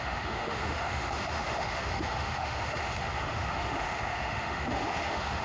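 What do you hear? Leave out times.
Calm sea water lapping faintly at a sandy shore, with small trickling ripples over a steady soft hiss.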